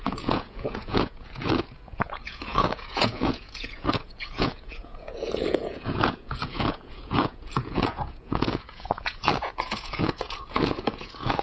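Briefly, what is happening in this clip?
Close-miked crunching of ice being bitten and chewed, a rapid irregular run of sharp crunches, mixed with a metal spoon chipping and scraping at frozen ice in a plastic container.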